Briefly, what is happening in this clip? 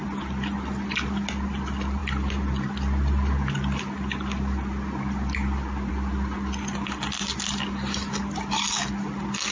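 Crunching and chewing of deep-fried battered crab.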